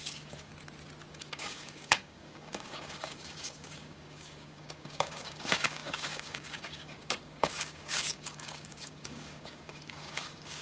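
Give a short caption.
Hands unpacking a small cardboard box: irregular clicks, taps and paper rustling as the box flaps are handled and a paper instruction leaflet is leafed through, over a steady low hum.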